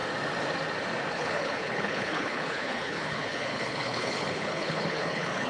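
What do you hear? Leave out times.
1:16 scale radio-controlled T-150K tractor model running as it drives and pushes soil with its front blade: a steady mechanical running noise with a faint high whine that rises slightly.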